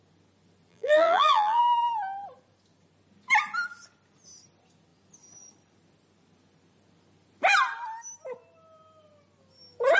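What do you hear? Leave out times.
A dog barking. A few drawn-out, wavering yelps and single barks come with silent gaps between them.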